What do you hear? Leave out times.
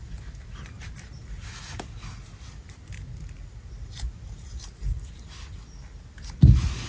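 Hands squeezing and stretching a soft rubbery stretch toy, giving faint rubbery rustling and crackling.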